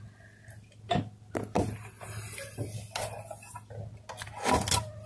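Light knocks, clicks and faint rustling as a cardboard box is handled close to the microphone. The sharpest knock comes a little under two seconds in, with a quick pair near the end.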